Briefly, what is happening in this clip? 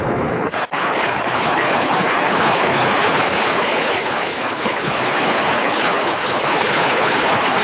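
Ocean surf breaking on the beach, mixed with wind on the microphone: a steady rushing noise.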